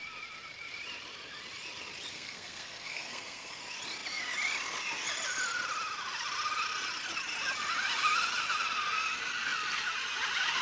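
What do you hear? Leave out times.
Electric drivetrains of radio-controlled rock crawlers whining.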